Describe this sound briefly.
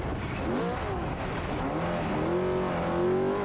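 Off-road trophy truck's engine revving hard at racing speed, its pitch rising, falling and stepping between gears, with the sound changing abruptly several times.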